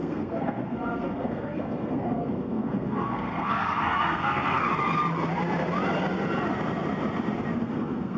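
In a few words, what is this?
roller coaster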